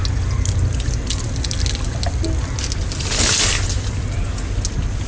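Water trickling and dripping from a hand pump's spout into a green bamboo tube, with one louder splash of water about three seconds in.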